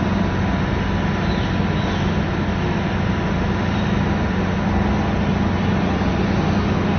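Steady low machine hum over a constant rushing noise, unchanging throughout.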